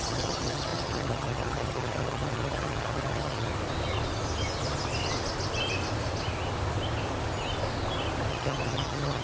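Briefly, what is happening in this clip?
Steady rush of a fast-flowing river, with songbirds calling in runs of short, quick notes over it through most of the stretch.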